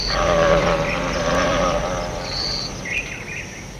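Male thynnid wasp's wings buzzing as it flies off after tearing free from a hammer orchid; the pitched buzz wavers and fades away over about two and a half seconds.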